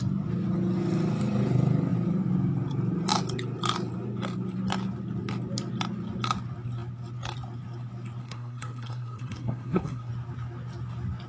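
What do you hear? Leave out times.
Close-up crunching and chewing of crispy deep-fried pork belly (bagnet).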